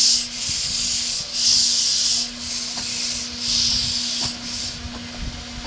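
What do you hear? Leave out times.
Narrow-gauge steam tank locomotive Høland working light engine.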